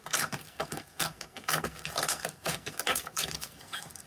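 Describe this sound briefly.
Hands squeezing and poking slime, making a rapid, irregular run of sharp clicks and pops.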